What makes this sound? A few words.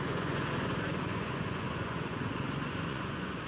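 vehicle engine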